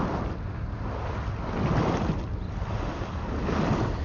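Boat-wake waves washing against a concrete seawall, surging about every two seconds, with wind rumbling on the microphone.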